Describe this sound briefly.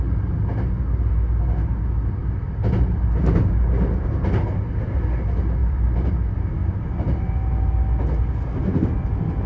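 Hankyu Kyoto Line electric train running, heard from inside the train: a steady low rumble with sharp clicks and clacks of the wheels now and then.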